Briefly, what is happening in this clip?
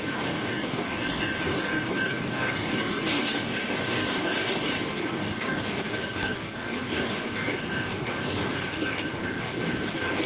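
Double-stack intermodal freight cars rolling past: a steady rumble of steel wheels on rail with irregular clicks and clacks, and a thin steady high tone over it.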